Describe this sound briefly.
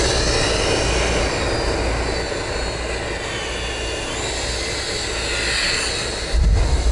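Micro RC electric airplane's motor and propeller whining in flight, the pitch rising and falling as it flies past.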